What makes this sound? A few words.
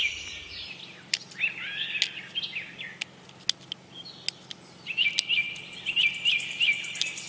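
small engine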